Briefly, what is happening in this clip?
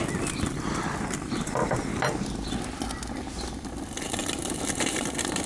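T-bone steak sizzling and crackling as it sears under the BBQ-Toro Roastkiste's overhead gas burner, turned to maximum gas, over the burner's steady rush.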